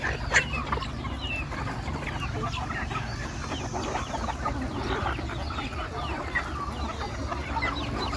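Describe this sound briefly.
A large flock of native desi chickens clucking and calling, with roosters crowing among them.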